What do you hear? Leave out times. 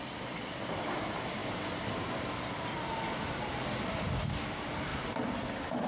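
Building-site and street noise.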